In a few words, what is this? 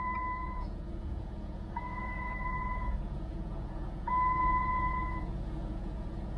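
car warning chime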